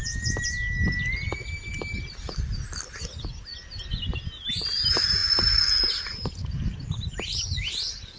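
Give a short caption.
Shepherd's whistle commands to a working sheepdog.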